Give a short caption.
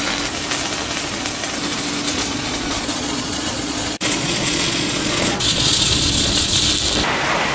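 Stick arc welding on steel.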